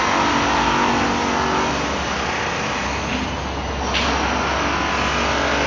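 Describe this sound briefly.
City street traffic: cars and other motor vehicles running and passing, a steady mix of engine and tyre noise.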